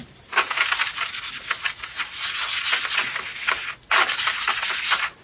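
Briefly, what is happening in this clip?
Small watercolor brush stroking wet paint over watercolor paper, faint rubbing strokes one after another.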